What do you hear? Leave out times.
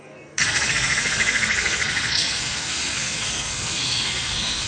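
Outdoor nature ambience.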